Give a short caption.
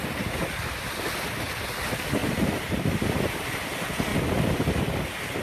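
Bow wave rushing and splashing along the hull of a boat under way.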